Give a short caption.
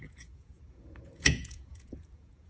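Metal fork scraping and clicking faintly against a ceramic plate while a piece of chicken is cut and picked up.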